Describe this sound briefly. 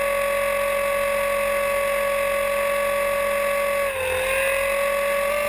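Align T-Rex 500E electric RC helicopter in flight, heard from a camera mounted on its own landing skid: a steady high whine from the motor, gears and spinning rotor.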